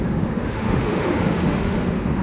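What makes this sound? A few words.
ocean waves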